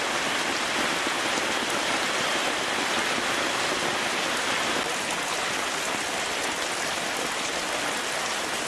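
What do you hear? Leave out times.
Heavy rain falling, a steady even hiss.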